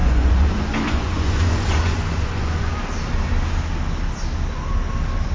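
Steady low rumble of vehicle engines and road traffic, with a few light clicks from handling a folded power wheelchair.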